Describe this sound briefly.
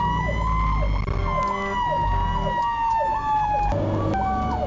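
Fire apparatus siren wailing, heard from inside the cab over the truck's engine drone.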